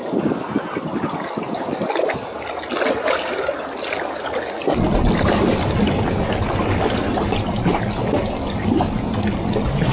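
Seawater lapping and trickling among the gaps of concrete tetrapods on a breakwater, with many small clicks and splashes. A low rumble joins about halfway through, and there is one sharper click near the end.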